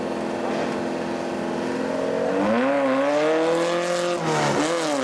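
Subaru Impreza STI's turbocharged 2.5-litre flat-four engine under hard driving. It holds a steady note, then revs sharply higher about halfway in as the car accelerates, drops briefly near the end and climbs again.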